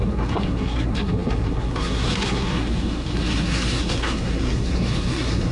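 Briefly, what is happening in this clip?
Steady low hum of a parked car running, heard inside the cabin, under chewing on a sandwich.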